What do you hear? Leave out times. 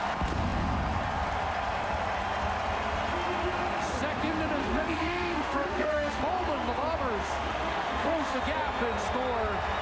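Football stadium crowd cheering and shouting after a home-team touchdown, many voices overlapping in a steady roar with scattered sharp claps.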